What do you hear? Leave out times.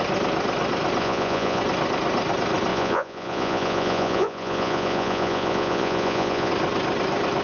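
Steady running noise of a narrow-gauge locomotive standing coupled up to its carriages.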